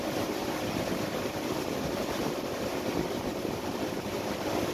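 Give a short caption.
Yamaha AR240 jet boat running steadily under way, its engine hum mixed with the churning wash of the wake and wind on the microphone.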